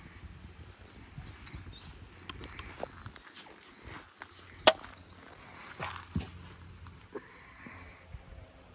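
Sharp handling clicks from a compound bow and release aid as the archer draws to full draw, the loudest click about four and a half seconds in and a smaller one a second and a half later. Light wind rumbles on the microphone, with faint bird chirps.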